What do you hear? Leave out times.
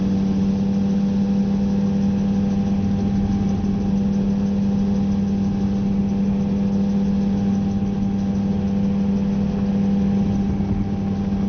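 Gyroplane's engine and propeller running steadily in flight, heard from inside the cockpit as a loud, even hum.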